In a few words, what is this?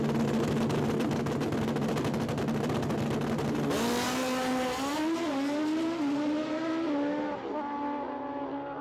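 motorcycle engine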